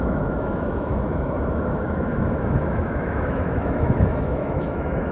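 Steady low rumble of a McDonnell Douglas MD-82's rear-mounted Pratt & Whitney JT8D turbofans at takeoff power as the airliner climbs away.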